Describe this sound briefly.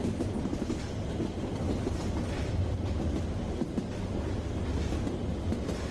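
A metre-gauge Harz railway steam train carriage running, heard from inside: a steady low rumble with the clickety-clack of wheels over rail joints and scattered clicks.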